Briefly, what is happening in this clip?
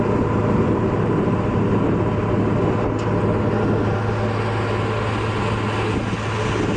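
Steady low drone of a river launch's diesel engine, heard from aboard the boat as it cruises.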